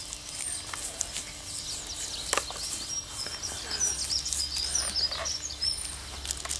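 Small birds chirping and singing, many short high calls in quick succession, with one sharp click about two seconds in.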